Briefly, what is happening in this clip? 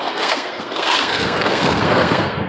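Small surf washing in over the shallows at the water's edge.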